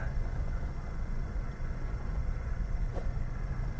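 Fishing boat's engine running steadily: a low, even drone.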